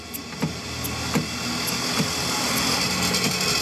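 Plastic inside door handle of an Opel Corsa B clicking a few times in the first couple of seconds as its lever is worked. Under it runs a steady mechanical hum, like an engine running, which swells near the end.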